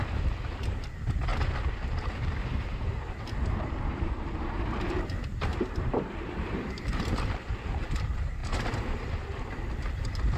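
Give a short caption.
A mountain bike descending a dry dirt trail at speed: knobby tyres rolling over loose dirt and gravel, and the bike rattling over bumps. Heavy wind rumble on the microphone runs under it all.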